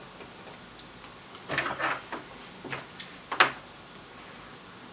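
Small clicks and knocks from tools and a circuit board being handled on a workbench, as the board is set in the helping-hands clips and the soldering iron is picked up. The loudest is a single sharp click about three and a half seconds in.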